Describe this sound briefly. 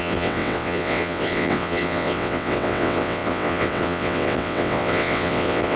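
Steady rain falling on a tent, an even hiss with a few sharper clicks of heavier drops scattered through it.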